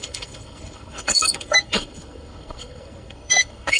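Short metallic clicks and squeaks from a swing-arm heat press as its handle and arm are worked: a small cluster about one and a half seconds in, another click near two seconds, and two more near the end, the last the loudest.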